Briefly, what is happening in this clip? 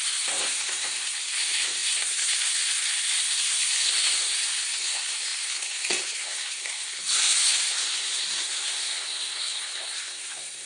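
Spiced potato wedges sizzling in hot oil in a pan while a metal spatula stirs and scrapes them, with a few sharp scrapes against the pan.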